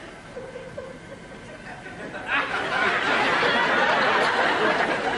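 Studio audience laughter, breaking out loudly about two seconds in after a quiet stretch, in response to a visual gag.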